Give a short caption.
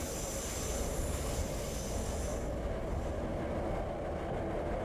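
Tokyo Metro 02 series subway car with its original Toshiba IGBT-VVVF inverter, heard from inside the car while running.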